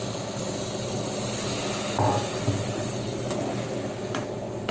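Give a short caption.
A spatula stirring food in an aluminium kadai, scraping against the pan and knocking on its rim in clusters of sharp clinks, over a steady low hiss.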